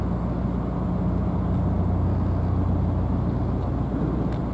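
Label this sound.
engine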